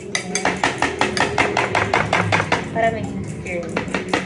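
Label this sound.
kitchen knife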